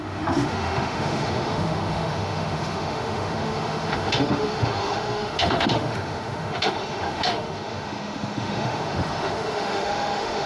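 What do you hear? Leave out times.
Kobelco SK120 hydraulic excavator's diesel engine working steadily under load while the machine is bogged in deep mud and hauls itself out with its boom and bucket.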